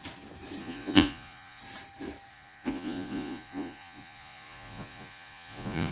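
Handling noise from the spot welder's heavy cables being picked up and moved: a few sharp clicks and knocks, the loudest about half a second and just under a second in, then lighter taps and rubbing. A faint steady hum runs under it all.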